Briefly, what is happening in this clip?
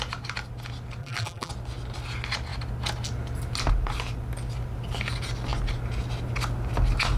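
Paperboard tray and accessories of an iPhone X box being handled: a run of irregular taps, clicks and scrapes as the charging cable and adapter are pushed back into the compartments, over a steady low hum.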